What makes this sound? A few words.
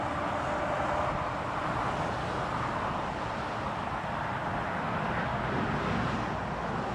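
fire engine siren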